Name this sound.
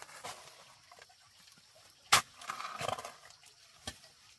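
knocking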